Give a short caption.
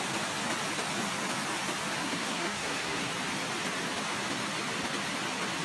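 Waterfall rushing.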